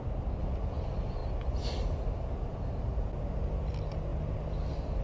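Steady low outdoor rumble with a faint hum, and a brief rustle about one and a half seconds in.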